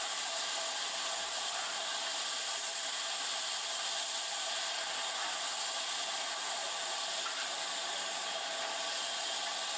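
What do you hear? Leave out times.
Steam locomotive letting off steam in a loud, steady hiss that does not let up.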